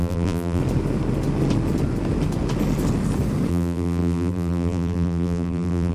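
Steady rush of wind and road noise on a helmet camera on a Yamaha Tracer GT motorcycle cruising at dual-carriageway speed, with the engine running underneath.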